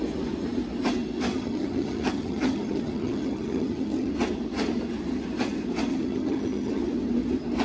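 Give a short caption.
Bangladesh Railway intercity passenger coaches of the Benapole Express rolling past close at speed: a steady rumble of wheels on rail, broken by repeated sharp clicks as the wheels cross rail joints.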